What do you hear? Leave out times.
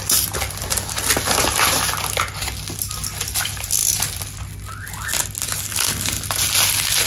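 Plastic wrapping and bubble wrap crinkling and tearing as a package is unwrapped by hand, in short irregular rustles with occasional knocks.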